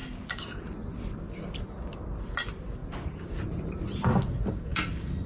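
A metal spoon clinking and tapping against a plate several times in short sharp clicks, with a heavier knock about four seconds in.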